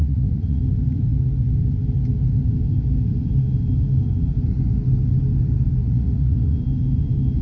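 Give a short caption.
Steady low drone of a turboprop airliner's engines heard inside the passenger cabin while the aircraft taxis, holding an even pitch and loudness throughout.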